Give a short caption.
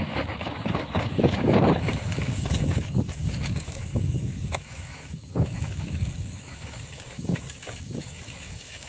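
Mountain bike being ridden along a dirt trail: tyre noise with frequent knocks and rattles from the bike over bumps.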